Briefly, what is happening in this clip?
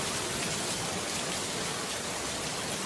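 Steady, even hiss that does not change, with no distinct knocks or rubbing strokes standing out.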